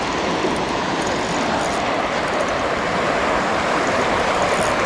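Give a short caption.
Steady rush of fast-flowing water in a concrete aqueduct channel.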